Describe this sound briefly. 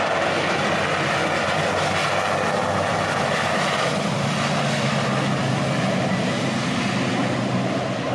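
ATR 72 twin-turboprop airliner landing and passing close by.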